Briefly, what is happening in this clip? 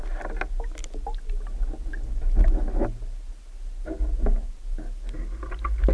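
Water rushing and knocking against an underwater camera's waterproof housing as it is hauled up through the lake and out of the water.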